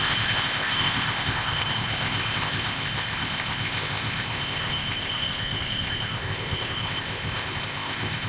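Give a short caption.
Small garden waterfall spilling over stacked rocks into a pond.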